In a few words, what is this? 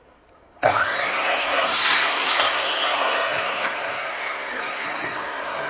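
miter saw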